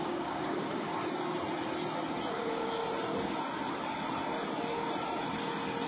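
Heavy-equipment diesel engines running steadily: a constant drone with a few faint steady tones under a broad hiss.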